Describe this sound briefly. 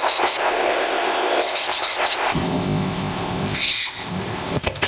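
Bench grinder grinding a piece of metal held in locking pliers against its wheel.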